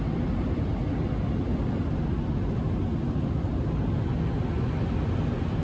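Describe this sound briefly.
Coleman Hanna car wash dryer blowers running.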